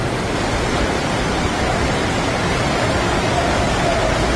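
Steady rushing of floodwater and heavy rain, a dense even roar with no breaks.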